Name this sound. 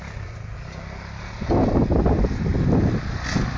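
quad bike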